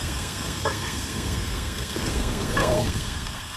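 Beef patties and thin-sliced onions frying on a hot griddle with a steady sizzle. A metal spatula scrapes against the griddle twice, about a second in and near the end.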